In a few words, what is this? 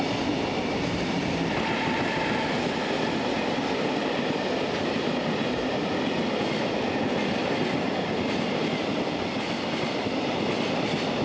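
freight train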